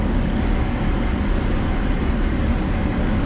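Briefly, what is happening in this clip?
Cabin noise of a Chevrolet Silverado pickup driving on a gravel road: a steady low rumble of tyres on gravel and the engine.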